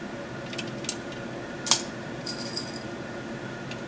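A few light clicks and a brief clinking rattle of plastic dropper bottles being handled, the sharpest click about two seconds in, over a steady low room hum.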